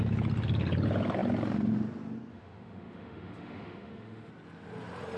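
A motorbike passes close by, its engine loud and rising in pitch, then falling away about one and a half seconds in. Steady city traffic noise follows.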